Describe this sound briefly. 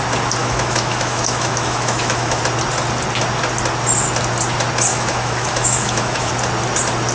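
Rain falling: a steady hiss with many light, scattered drop taps, over a constant low hum.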